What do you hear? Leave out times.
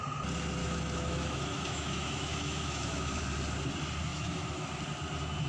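Doosan 140W wheeled excavator's diesel engine running steadily as the machine works, with a steady whine over it and a few sharp knocks and clanks now and then.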